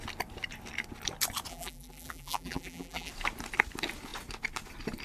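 A person biting into a small cream-topped doughnut, then chewing it, with many small, quick, wet mouth clicks.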